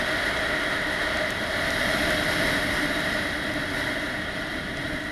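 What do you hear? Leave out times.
Longboard wheels rolling fast down asphalt with wind rushing over the microphone and a steady hum from the wheels.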